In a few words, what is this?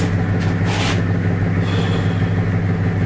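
saw bench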